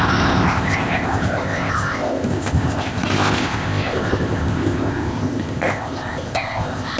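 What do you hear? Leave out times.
Aerial firework shells bursting.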